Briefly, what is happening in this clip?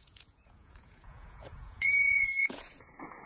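Water balloons being handled and thrown.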